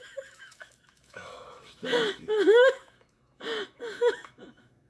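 Wordless, high-pitched vocal whines and wheezes with swooping pitch. A longer run comes about two seconds in and shorter ones near four seconds.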